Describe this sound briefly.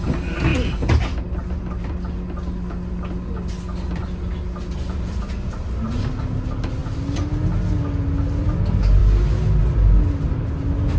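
Scania K280CB bus with its Scania DC09 five-cylinder diesel: the engine and drivetrain note falls as the bus slows to a stop.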